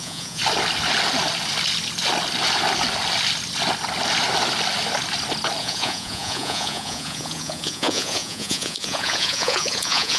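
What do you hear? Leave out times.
Shallow muddy water splashing and sloshing as people wade through a flooded grassy field and scoop woven fishing baskets through it, in uneven swells.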